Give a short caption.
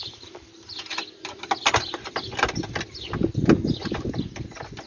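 Keys rattling and clicking in a front-door lock, with irregular small knocks, while birds chirp faintly in the background.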